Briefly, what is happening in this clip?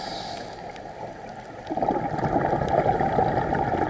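Scuba diver breathing through a regulator underwater: a short hiss on each inhalation.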